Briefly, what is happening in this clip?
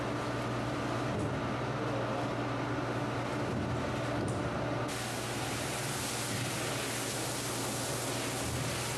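Steady machine hum of a rug-washing pressure washer.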